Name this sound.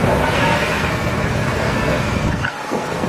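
car engine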